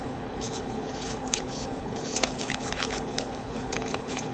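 Trading cards being handled and slid against one another: a run of light scrapes and ticks of card stock over a faint, steady low hum.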